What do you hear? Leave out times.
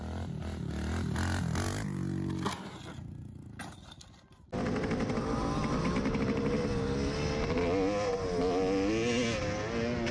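Kawasaki KLX110L four-stroke dirt bike approaching, its engine getting louder and its pitch rising and falling with the throttle.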